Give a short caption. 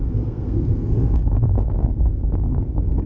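Wind rushing over the microphone of a bicycle-mounted camera during a fast downhill ride: a steady low rumble, with frequent small knocks and rattles from the bike jolting over the road.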